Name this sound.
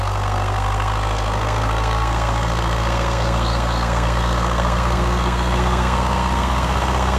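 tractor engine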